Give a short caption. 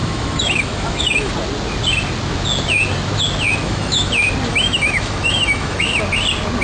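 A songbird singing without a break.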